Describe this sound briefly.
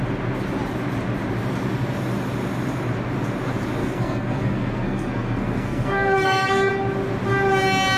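New York City subway train standing at the platform with a steady hum.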